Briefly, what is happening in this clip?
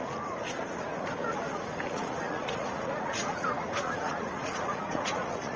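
Babble of a large beach crowd: many voices talking and calling out at once, none of them clear, at a steady level.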